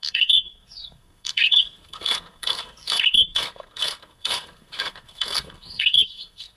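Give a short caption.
Caged prenjak merah calling in quick bursts of sharp, high chirps, with runs of dry clicks in between.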